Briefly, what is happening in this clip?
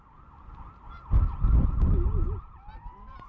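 Emergency vehicle siren yelping.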